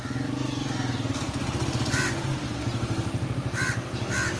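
A nearby engine running with a fast, even throb, getting louder over the first two seconds. Over it, a crow caws three short times, about two, four and four-and-a-half seconds in.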